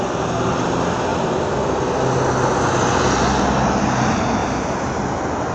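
Steady rumble of vehicle noise, with a low engine hum that swells about two seconds in and fades near the end, as of a vehicle passing.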